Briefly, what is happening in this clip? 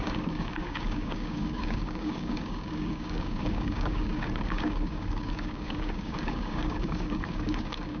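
Mountain bike rolling along a dirt trail.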